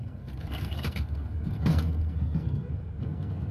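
Crisp fried pakwan flatbreads crackling and crunching as they are pressed and broken by hand on a foil paper plate, a few sharp cracks over a steady low rumble.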